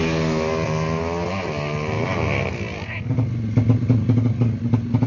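Drag-racing motorcycles at full throttle, the engine pitch dipping and climbing again about one and a half and two and a half seconds in. The loud engine cuts away about three seconds in, leaving a motorcycle engine running at low revs with rapid uneven popping.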